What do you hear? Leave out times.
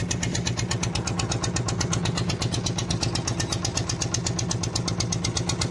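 Fishing boat's engine running steadily at an even speed, as the boat is under way trolling.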